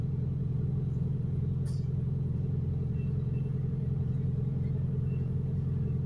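Steady low drone of a New Routemaster diesel-electric hybrid bus's engine, running evenly as heard inside the upper deck, with a brief click about two seconds in.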